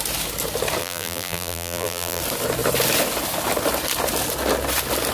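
Plastic toy trucks rolling over dirt and dry leaves: a continuous crackling and rustling with many small clicks and rattles from the wheels and the loose toys in the loads.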